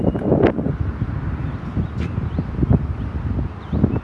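Wind buffeting the microphone outdoors: a low, uneven rumble, with a few light knocks along the way.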